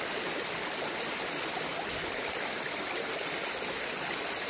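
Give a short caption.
Shallow stream running over stones.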